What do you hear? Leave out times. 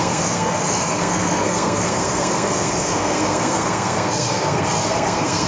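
MTR Metro-Cammell M-Train (Tsuen Wan Line EMU) running at speed through a tunnel, heard from inside the passenger car: a loud, steady rumble of wheels, motors and tunnel air.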